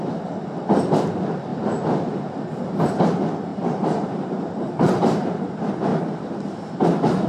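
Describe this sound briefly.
Inside a Class 483 (ex-London Underground 1938 Stock) electric train on the move: the traction motors whine, rising slowly in pitch as the train gathers speed.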